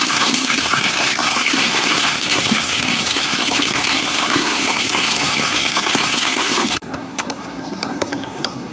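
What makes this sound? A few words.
fountain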